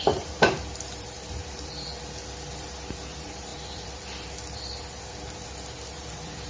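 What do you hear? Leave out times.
Dosa batter sizzling on a hot pan, with a few sharp knocks and scrapes of a spatula spreading the potato masala filling.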